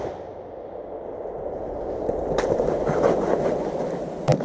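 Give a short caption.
Rifle shots at an outdoor range.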